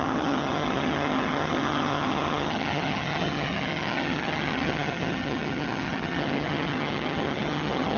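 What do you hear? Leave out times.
Aircraft turbine engines running on an airfield flight line: a loud, steady roar with a whine.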